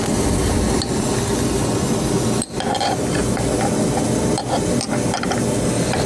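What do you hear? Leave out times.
Copper intake tube clicking and clinking against the metal cylinder heads of a model radial engine as it is test-fitted, with a dozen or so sharp taps over a steady hiss.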